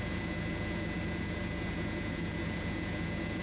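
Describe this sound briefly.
Steady helicopter engine and rotor noise.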